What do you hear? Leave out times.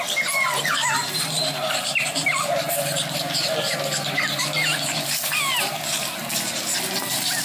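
Brussels Griffon puppies squeaking and whimpering in many short, high calls as they play-fight.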